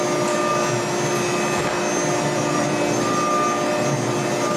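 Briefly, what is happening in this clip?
CAMaster Stinger CNC router carving cherry, running loud and steady with a high tone that comes and goes.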